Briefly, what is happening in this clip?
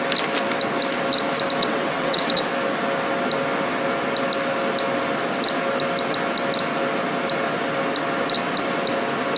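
bGeigie Nano Geiger counter clicking at random intervals, one short high click for each detected count.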